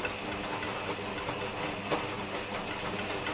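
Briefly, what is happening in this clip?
Front-loading washing machine on its wash cycle: the motor hums steadily as the drum turns.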